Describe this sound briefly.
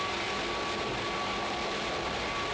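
A JR 119 series electric train running at steady speed, heard from inside the passenger car: a loud, even rumble of wheels and running gear with steady humming tones that hold the same pitch throughout.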